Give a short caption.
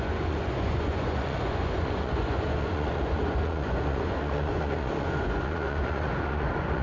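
Boeing 747 jet engines running at low power as the airliner taxis, a steady whine.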